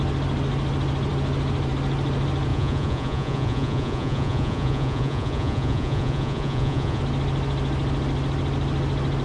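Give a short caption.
Robinson R44 helicopter in cruise flight, heard from inside the cabin: a steady drone of engine and rotors with a strong low hum that does not change.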